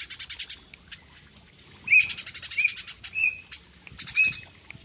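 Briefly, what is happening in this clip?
Eurasian tree sparrow singing.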